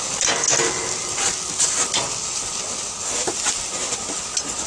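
Steaks and hot dogs sizzling on a grill with a steady hiss, and several sharp clicks of metal tongs against the grate, the loudest about half a second in.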